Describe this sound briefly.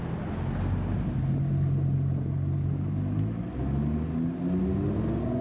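Audi R8 engines.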